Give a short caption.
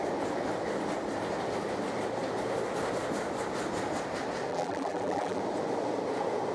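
Freight train of covered car-carrier wagons rolling past, a steady loud rumble of steel wheels on the rails with faint regular wheel clicks.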